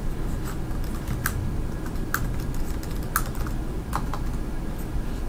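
Typing on a computer keyboard: a scattered, irregular run of separate keystroke clicks.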